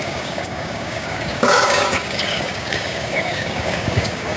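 Steel cookware and utensils clinking by an open cooking fire: a loud, ringing metal clatter about one and a half seconds in and a sharp clink near the end.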